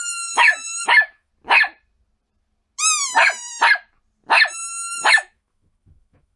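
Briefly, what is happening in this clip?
Yorkshire terrier barking in five bouts of quick, high-pitched yaps, several to a bout, with short pauses between bouts.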